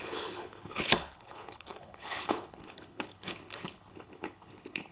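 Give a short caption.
A person biting into and chewing pepperoni pizza close to the microphone: scattered crunches of crust and chewing.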